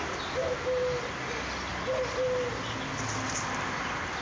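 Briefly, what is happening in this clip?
A bird calling in the background.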